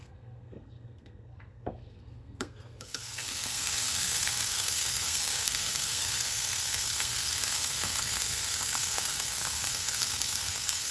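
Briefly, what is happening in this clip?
A spoon clinking and stirring in a glass bowl, with a plastic bag rustling, as a spicy sauce is mixed.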